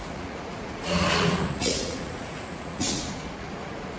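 Automatic hot-knife webbing cutting machine working through one feed-and-cut cycle: a whirring swell about a second in, a short sharp stroke just before the two-second mark and a sharp click at three seconds, over a faint steady high whine. The same cycle repeats about every three seconds.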